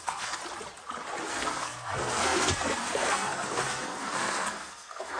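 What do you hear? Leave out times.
Water splashing as a person wades through a shallow pool in a slot canyon.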